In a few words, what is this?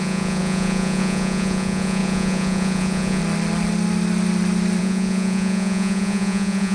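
drone motors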